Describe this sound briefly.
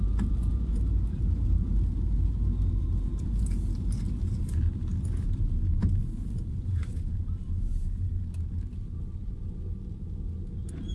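Steady low rumble of a car's engine and tyres heard inside the cabin while driving on a wet road, with scattered faint ticks.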